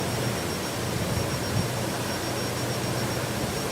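Steady low hum with a faint even hiss: background room tone.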